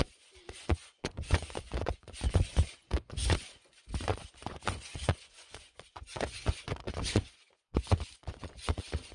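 A phone bouncing on a trampoline: a fast, irregular run of thumps and knocks with scraping and rubbing as it is jolted against the mat and flung about.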